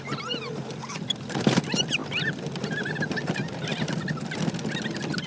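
Farm tractor engine running with a steady low hum, under a stream of short, high, arched squeaks. A sharp knock about one and a half seconds in.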